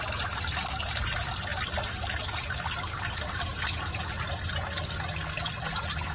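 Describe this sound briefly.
Small backyard rock fountain.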